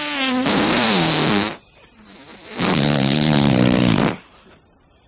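Two long fart noises with a wavering pitch, the second starting about a second after the first ends, given to a gorilla breaking wind.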